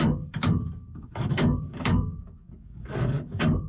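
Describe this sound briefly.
Door latch and lock mechanism inside a 1973 GMC truck's driver door being worked by hand, over and over.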